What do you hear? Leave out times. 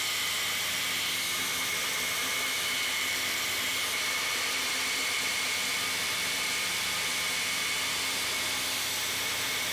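Belt grinder running with a steel knife blank pressed against the abrasive belt: a steady grinding hiss over the hum of the motor.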